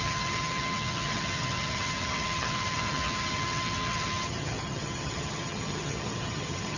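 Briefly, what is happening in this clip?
Steady noise of a military cargo aircraft's running machinery heard inside its cargo hold: a constant rush with a high, steady whine on top, which shifts abruptly a few times.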